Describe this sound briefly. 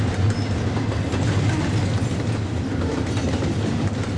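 Double-stack intermodal well cars loaded with containers rolling past, a steady rumble with wheels clicking over the joints of jointed rail.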